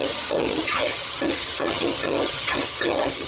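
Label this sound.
frying pan stirring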